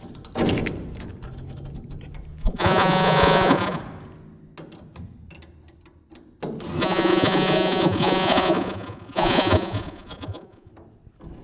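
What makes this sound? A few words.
power tool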